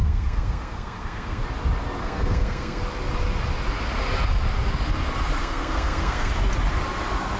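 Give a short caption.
Road traffic going by on a busy street.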